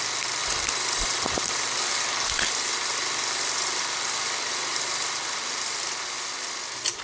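Scattered sharp clicks and small knocks over a steady hiss, the loudest about two and a half seconds in and a pair just before the end, after which the sound cuts off.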